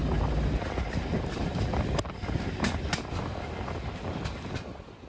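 Passenger train rolling along the track, heard from aboard: a steady rumble of running gear with sharp, irregular clicks of the wheels over rail joints. The sound fades somewhat near the end.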